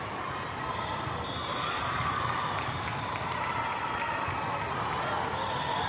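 Steady din of a large hall full of volleyball play: balls being struck and bounced over a background of crowd chatter, with a few sharp ball hits standing out.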